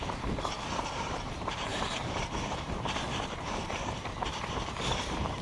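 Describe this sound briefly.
A runner's footfalls heard through a headband-mounted GoPro Hero 3+, under steady wind rumble on the microphone.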